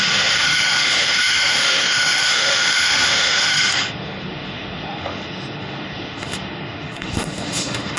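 DC motor of a floor-cleaning mechanism spinning its round mop pad: a steady whine with several high tones over a rushing noise, which cuts off abruptly about four seconds in. A few sharp clicks and knocks follow near the end.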